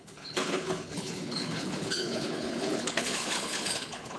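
Elevator car running with a steady rattling, clinking mechanical noise as it arrives and its doors open, ending in a sharp click.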